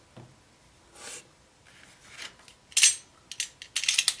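Cardboard mailer box and its paper-wrapped contents being handled: a soft rub about a second in, then a quick run of sharp taps and rustles in the last second and a half.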